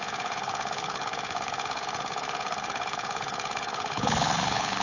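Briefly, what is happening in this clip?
Suzuki V270 four-stroke engine running steadily under its own power.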